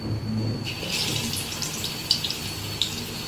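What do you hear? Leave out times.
Masala-marinated fish pieces sizzling in hot oil in a kadai.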